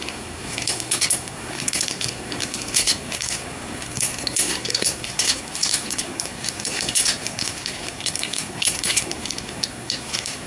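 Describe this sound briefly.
Tower of Babel sliding-ball puzzle being scrambled by hand.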